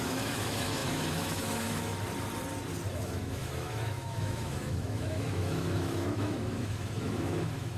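Several demolition-derby pickup truck engines running and revving at once, their overlapping pitches rising and falling over a loud, steady din as the trucks push against each other.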